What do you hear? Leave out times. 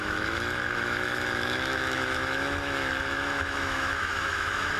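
Racing motorcycle engines heard from on board.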